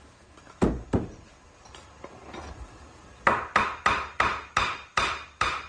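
Hammer strikes on a wooden door frame: two knocks, then an even run of about eight sharp strikes, roughly three a second.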